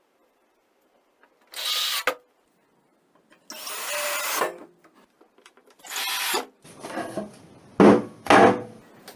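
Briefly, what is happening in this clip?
Intermittent workshop handling sounds.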